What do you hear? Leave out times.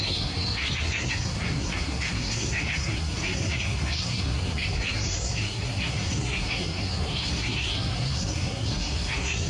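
Small birds chirping and twittering busily and without pause, over a steady low rumble.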